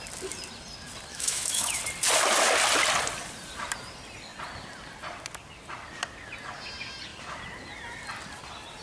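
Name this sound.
cast net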